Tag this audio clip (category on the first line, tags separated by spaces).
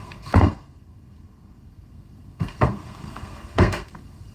Sound effects > Objects / House appliances
bedroom drawer dresser house household